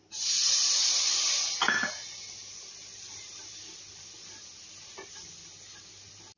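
Chopped tomatoes hitting hot ghee and onion masala in an aluminium pressure cooker: a loud sizzle starts suddenly, then settles to a steadier sizzle as it is stirred. A wooden spatula knocks against the pot twice. The sizzle cuts off suddenly near the end.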